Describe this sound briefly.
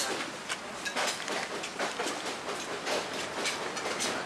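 Open-air restaurant ambience.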